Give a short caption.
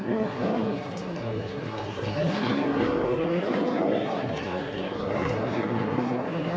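Off-road race car engines revving hard, their pitch climbing and dropping again and again.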